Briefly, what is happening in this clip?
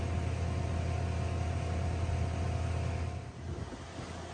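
Longtail boat engine running steadily under way, with water rushing past the hull.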